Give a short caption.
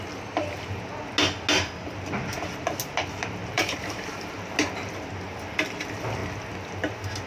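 A wooden spatula stirring mutton and spice masala in a metal pressure cooker pot, knocking and scraping against the pot's sides in irregular clicks.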